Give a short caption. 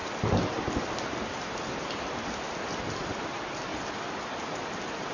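Steady rain hissing.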